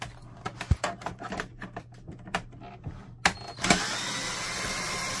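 Light scattered clicks and taps of the printer's plastic casing being handled, then, about three and a half seconds in, a cordless drill with a Phillips bit starts and runs steadily, backing a screw out of the side panel.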